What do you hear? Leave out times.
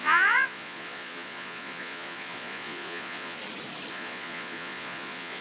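Steady rushing of running water.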